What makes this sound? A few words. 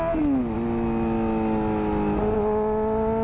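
motorcycle exhaust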